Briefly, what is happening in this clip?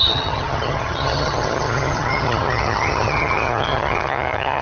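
Steady traffic noise from a dual carriageway bridge.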